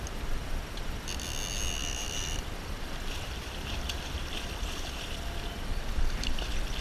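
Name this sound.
fish splashing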